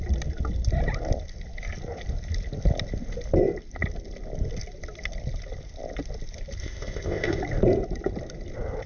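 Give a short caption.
Water sloshing and gurgling, muffled, with a few louder splashes scattered through it.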